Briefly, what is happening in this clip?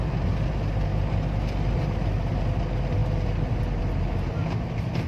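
Car engine and road noise heard from inside the cabin while driving.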